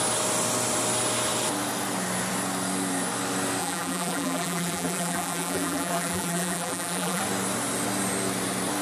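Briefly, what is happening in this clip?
Vacuum cleaner running.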